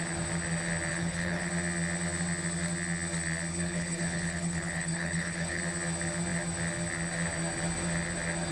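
Small quadcopter's electric motors and propellers buzzing steadily in flight, picked up close by its onboard camera: a low steady hum with a thin high whine above it.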